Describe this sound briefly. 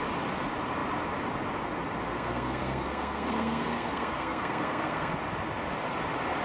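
Steady road and engine noise of a moving car heard from inside the cabin.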